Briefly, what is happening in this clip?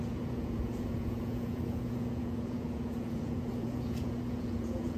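Wind buffeting the microphone with a few sharp handling clicks.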